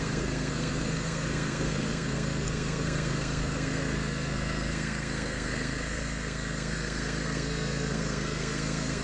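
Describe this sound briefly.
Toro GrandStand MultiForce stand-on machine's engine running steadily under load, close up, while its front plow blade pushes snow.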